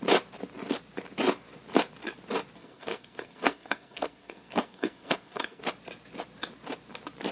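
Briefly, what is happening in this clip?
Chewing and crunching a thick milk chocolate bar with Oreo cookie filling, close to a clip-on microphone.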